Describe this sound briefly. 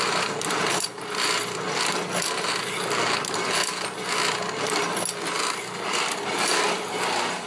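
Foley Belsaw SF1000 automatic saw sharpener running, sharpening a circular saw blade.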